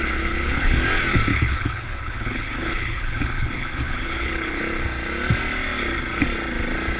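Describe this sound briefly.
KTM trail bike engine running and being revved, its pitch rising and falling with the throttle.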